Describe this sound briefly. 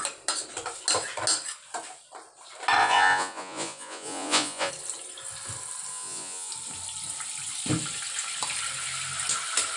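A metal ladle and spoon clinking and scraping against a stainless steel mixing bowl as flour is added and vegetable fritter batter is stirred.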